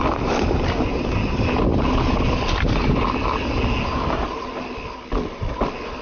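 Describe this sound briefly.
Mountain bike riding fast down a forest trail: tyres rolling over dry leaves and dirt, wind on the microphone, and frequent knocks and rattles from the bike over bumps.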